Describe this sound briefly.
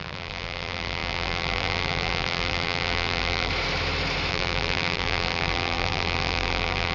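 John Deere loader tractor's diesel engine running steadily.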